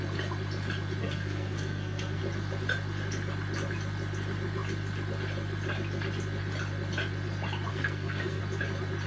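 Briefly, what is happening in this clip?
Aquarium water bubbling and trickling over a steady low hum, with many small ticks and pops scattered through it.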